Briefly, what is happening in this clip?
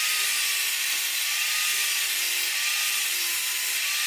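Corded angle grinder with a thin abrasive disc grinding the teeth of a large crosscut saw blade: a steady hissing grind throughout.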